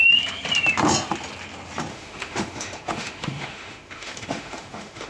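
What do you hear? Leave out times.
Concrete being poured by hand from buckets into wooden wall formwork and worked in, with irregular knocks and scrapes.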